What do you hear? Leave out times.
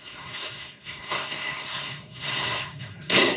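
Clear plastic packaging around chandelier parts crinkling as it is handled.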